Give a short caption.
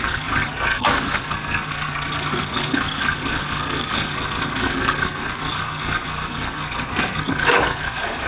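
Case 480C backhoe loader's engine idling, with a few sharp clanks.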